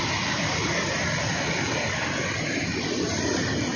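Sea waves washing over and breaking among large shoreline boulders: a steady rushing noise.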